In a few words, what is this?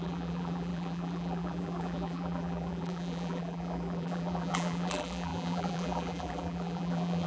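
electrical equipment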